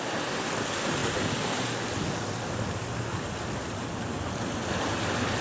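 Small waves breaking and washing up a sandy shore in a steady hiss of surf, with wind rumbling on the microphone.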